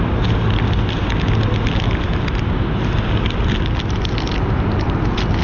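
Brown kraft-paper wrapper crinkling and rustling as hands unfold it, a dense run of small crackles that starts about half a second in. A steady low rumble runs underneath.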